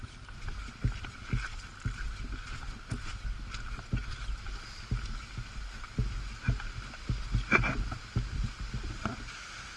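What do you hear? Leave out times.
Waterfall rushing, with the thumps and jostling of a diver's gear as he walks toward it with the camera.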